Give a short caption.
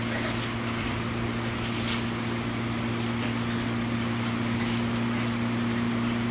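JR 103 series electric train with MT55 traction motors running at speed, heard inside the car: steady motor and gear hum over rolling noise.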